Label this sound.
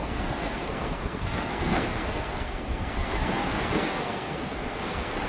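sea waves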